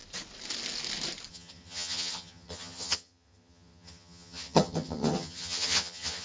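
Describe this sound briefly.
Plastic packaging bags crinkling and rustling as bagged cables, a power brick and a monitor are handled and lifted out of a cardboard box, with scattered knocks.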